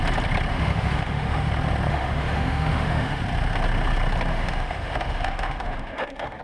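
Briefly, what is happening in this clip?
Bautek Skycruiser microlight trike's engine and pusher propeller running at low power while the trike taxis on a grass strip.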